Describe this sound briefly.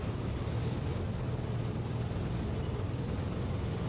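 Kart engine running hard at racing speed, recorded by a camera mounted on the kart.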